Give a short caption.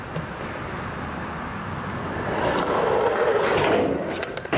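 Skateboard wheels rolling across a skatepark surface, getting louder as the rider approaches.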